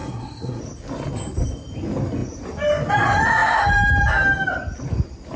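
A rooster crowing once: a single call of about two seconds starting around two and a half seconds in, rising and then held. Underneath, cow milking by hand sends regular squirts of milk into a steel bucket.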